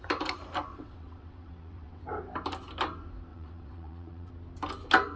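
A 12-ton shop press driving a new bearing into a scooter's aluminium transmission case: scattered metallic clicks and knocks over a steady low hum, the sharpest knock about four and a half seconds in, as the bearing is pressed home until it bottoms out.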